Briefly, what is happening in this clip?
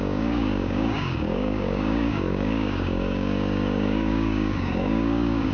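Yamaha YZ250F single-cylinder four-stroke dirt-bike engine being ridden, heard up close from the bike itself, its pitch rising and falling again and again as the throttle is opened and closed through the trail. Light clattering from the chassis over bumps comes and goes.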